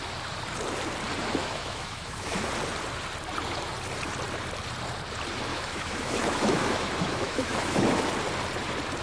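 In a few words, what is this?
lake waves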